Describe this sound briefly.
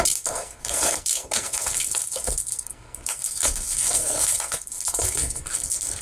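Cardboard box of trading cards being picked up and opened by hand: an irregular run of sharp clicks, scrapes and crunches of the cardboard.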